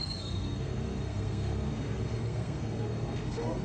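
Steady low rumble of background noise, with a short bit of a man's voice near the end.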